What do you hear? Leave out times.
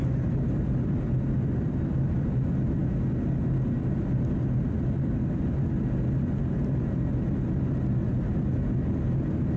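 Jet engines of a Boeing 737 heard from inside the cabin during the takeoff run: a loud, steady rumble with a low hum running underneath.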